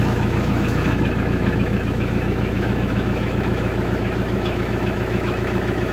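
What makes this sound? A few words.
tractor engine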